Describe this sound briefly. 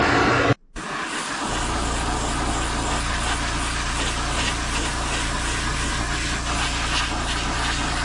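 Airbrush spraying thinned fluorescent orange paint onto a crankbait lure: a steady hiss of air and paint over the low, even hum of the air compressor. It comes in several stretches that break off abruptly.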